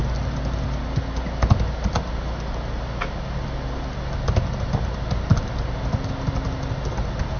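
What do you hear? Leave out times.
Typing on a laptop keyboard: a run of quick, irregular, fairly faint key clicks.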